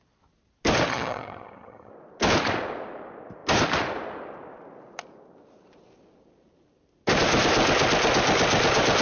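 StG 44-pattern select-fire rifle: three single shots about a second and a half apart, each trailing off in a long echo, a small click, then a rapid fully automatic burst of about two seconds near the end.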